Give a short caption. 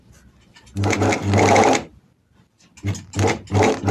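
12-needle industrial sewing machine running in short spurts, stitching a test piece of fabric.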